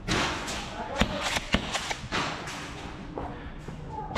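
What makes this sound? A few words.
voices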